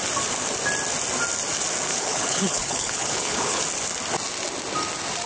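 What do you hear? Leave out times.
A steady hiss of outdoor noise, with short faint chirps now and then.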